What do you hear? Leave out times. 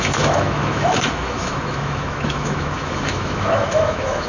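A few sharp clicks and knocks.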